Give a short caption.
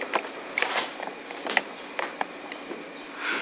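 A toddler eating noodles with his fingers.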